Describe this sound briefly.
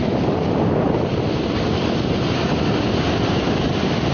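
Rough storm surf breaking and washing onto the beach, heard as a steady rush, with strong wind buffeting the microphone.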